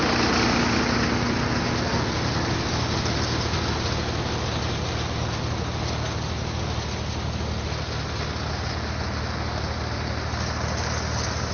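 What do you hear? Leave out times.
Tractor engine driving a Vijay Khurai multi-crop thresher: a steady low engine drone under a broad, even rushing noise from the running machine.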